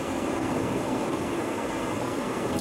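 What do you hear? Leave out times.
Steady road noise inside a moving car's cabin: tyres and engine running at freeway speed.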